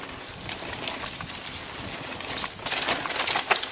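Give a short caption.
CTM Ridge Xpert mountain bike running fast down a dirt trail: a steady rush of tyre and wind noise with constant clicking and rattling as the bike jolts over the ground.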